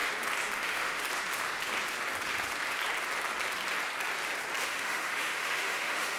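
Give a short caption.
Concert audience applauding steadily: a full house clapping without a break.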